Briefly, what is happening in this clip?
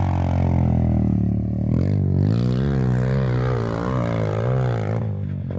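Trail motorcycle engine revving hard in repeated bursts, its pitch rising and falling as a rider works up a steep dirt hill climb.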